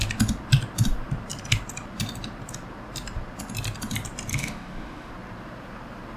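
Typing on a computer keyboard: quick bursts of keystroke clicks that thin out and stop about four and a half seconds in.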